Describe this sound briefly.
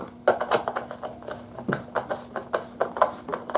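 Light metallic clicks and clinks from handling small screws while fitting the last screw of a radio's back panel.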